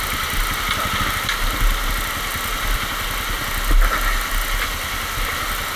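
Honda CRF230's single-cylinder four-stroke engine idling steadily, with a loud thump about four seconds in.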